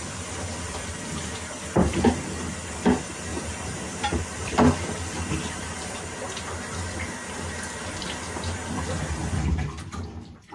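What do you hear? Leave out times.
A sink tap running steadily as the washing machine's lint-clogged coin/lint trap filter is rinsed under it, with a few sharp knocks along the way.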